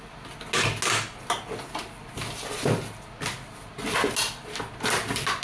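Plastic and metal parts of a juice extractor being handled and set down on a table: a string of short, irregular knocks and clatters.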